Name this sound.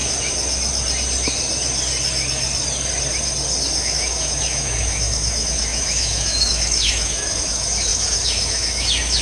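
crow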